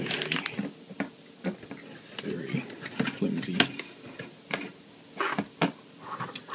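Handling noises: scattered light clicks and knocks from the quadcopter frame and its thin landing legs being picked up and moved, with some rustling near a plastic bag and faint muttered speech.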